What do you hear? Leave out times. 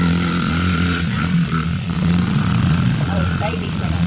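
Small engines of a kids' dirt bike and ATV running on a dirt track.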